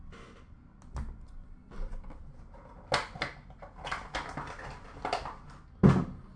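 Handling noise: a clear plastic card holder and cardboard being moved about by hand as the next box is reached for in a shipping case, giving scattered clicks, knocks and rustles, the two sharpest knocks about three and five and a half seconds in.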